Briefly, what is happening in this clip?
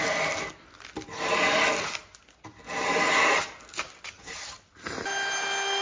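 Sandpaper on a hand-held block rubbed back and forth along the wooden edge of a door stile's diminished shoulder, working in a round-over by hand: about six rubbing strokes with short pauses between them.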